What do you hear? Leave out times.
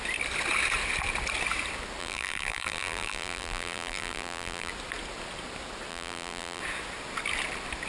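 Sounds of fishing from a kayak on a pond.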